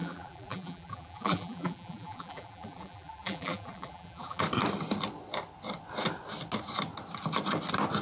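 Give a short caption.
Light clicks and metal taps from hands handling a clothes dryer's aluminium motor-start capacitor, its mounting nut and its metal bracket. The taps are irregular.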